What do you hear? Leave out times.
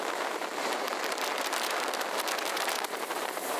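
Motorboat engine running steadily at cruising speed, with a constant rush of wind and water.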